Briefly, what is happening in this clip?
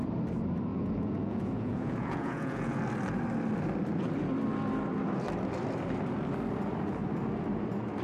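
A field of race cars passing at the race start, many engines overlapping, their notes rising and falling as they rev and change gear.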